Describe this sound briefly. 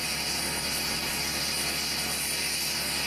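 2012 LML Duramax 6.6-litre V8 turbodiesel idling through a 5-inch straight pipe into an 8-inch axle-dump tip, with no muffler. The drone holds a steady, even pitch with no revs.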